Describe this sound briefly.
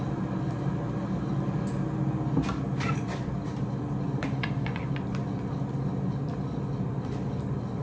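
A steady machine hum with several fixed tones runs throughout.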